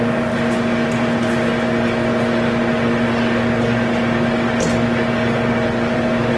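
Steady electrical hum with a faint hiss, with one faint tick about four and a half seconds in.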